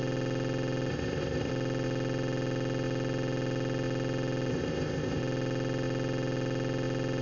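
A steady, unchanging buzzing drone held on one pitch, with faint ticks about once a second from about one and a half seconds in.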